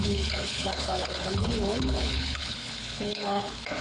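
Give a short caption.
A metal ladle stirring and scraping sliced onions and tomatoes as they sauté and sizzle in an aluminium pot, with repeated clinks of the ladle against the pot.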